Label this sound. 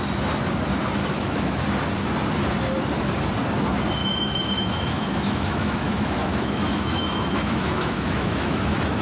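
freight train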